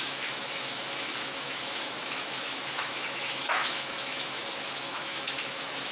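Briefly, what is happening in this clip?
Heavy rain pouring steadily, a constant hiss with scattered sharp taps of drops.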